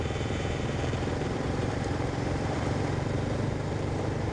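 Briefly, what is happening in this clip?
Kawasaki KLR650's single-cylinder four-stroke engine running steadily under way on a dirt road, with road and wind noise.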